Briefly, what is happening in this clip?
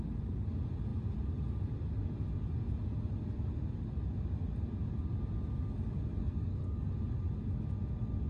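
Jet airliner cabin noise on final approach: a steady rumble of engines and rushing air heard from a window seat over the wing, with faint engine whine tones coming and going.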